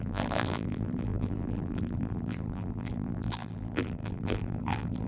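Close-up chewing of crunchy tortilla chips: a run of irregular, crisp crunches.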